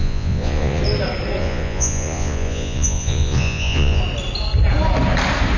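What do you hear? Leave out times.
Futsal play on a wooden sports-hall floor: sneakers squeaking in short high chirps, the ball thudding off feet and floor, and players calling out, all echoing in the large hall.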